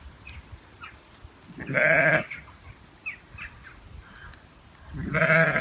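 Zwartbles sheep bleating twice: two calls of under a second each, about three seconds apart.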